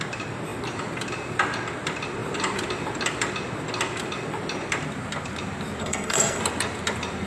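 Kubota single-cylinder diesel engine turned over slowly by its hand crank with the decompression lever held, giving scattered light mechanical clicks and ticks, a sharper click near one and a half seconds in and a louder one about six seconds in. The engine is being cranked to build pressure for a plunger test on its fuel injection pump.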